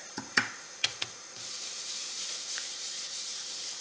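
Blending brush dabbed on cardstock: a few short taps, then from about one and a half seconds in, a soft steady rubbing as black ink is worked around an embossed image.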